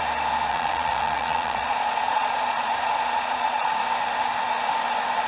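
Handheld hair dryer blowing steadily, heat-setting fresh airbrushed paint on a crankbait.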